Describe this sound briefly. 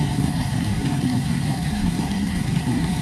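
Chevrolet ZZ4 small-block V8 of a race boat running at a steady pace, heard from on board. It runs through 180-degree headers, which give it an uneven note unlike a usual V8.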